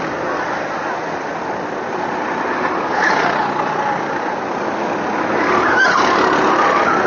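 Go-kart engines running as several karts race round a track, the sound swelling as they come close about five and a half seconds in.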